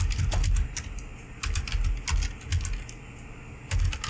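Typing on a computer keyboard: quick runs of key clicks in short bursts, with a pause of about a second before a last short run near the end.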